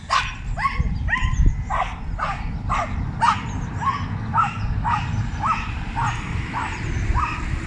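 A dog whining and yipping in a long run of short, high cries that each fall in pitch, about two a second.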